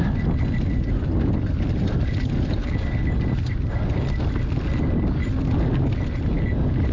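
Mountain bike rolling fast down a dry dirt trail: knobby tyres rumbling over dirt, roots and leaves, and the bike rattling with many small knocks, under wind buffeting the microphone. A high tone comes and goes throughout.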